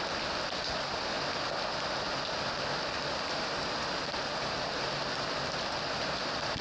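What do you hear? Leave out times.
Steady rain falling on trees and floodwater, an even hiss with scattered single drops ticking out now and then.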